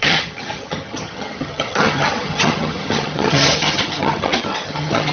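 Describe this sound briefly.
Cardboard boxes being opened and handled by hand: irregular scrapes, rustles and light knocks of card and flaps.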